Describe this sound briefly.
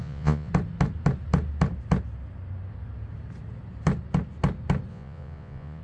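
Sharp knocking at a Cadillac's exhaust pipe as it is handled from underneath, in three quick runs of about four to eight knocks each, over a steady low hum.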